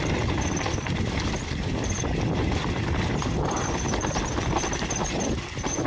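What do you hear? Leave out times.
Hardtail mountain bike descending a rough dirt and rock trail, heard from the rider's helmet: a constant dense clatter and rattle of the bike and its tyres over the ground.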